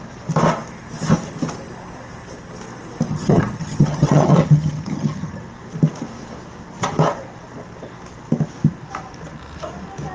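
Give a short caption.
A Norwegian Forest Cat's paws thumping and pattering on a wooden floor as it pounces and scrambles after a ribbon toy: irregular sharp knocks, some single, some in quick clusters.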